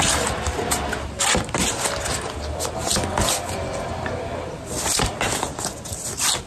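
A stack of paper postcards being shuffled and handled: a series of short rustles and flicks of stiff card, with a small cluster a little past four and a half seconds in.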